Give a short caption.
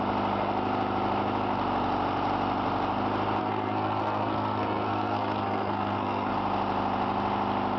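Diesel engine of an articulated forestry machine with a hydraulic knuckle-boom grapple, running steadily while the boom moves rocks.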